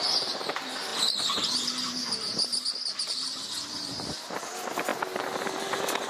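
Electric go-kart driving hard on an indoor track: a steady motor whine with a high-pitched tyre squeal and scattered knocks and clicks.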